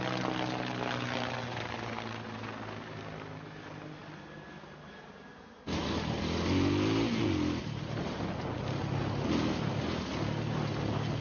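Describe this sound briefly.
Motorbike engines running at a steady pace.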